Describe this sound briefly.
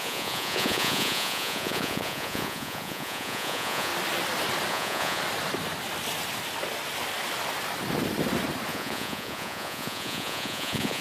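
Water rushing and splashing past the bow of a wooden gaff-rigged cutter under sail, with wind buffeting the microphone.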